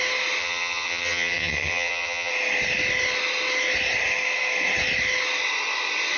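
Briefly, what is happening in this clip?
Corded electric drill fitted with a polishing brush, running steadily at speed as it polishes metal: a constant whine with uneven low bumps throughout.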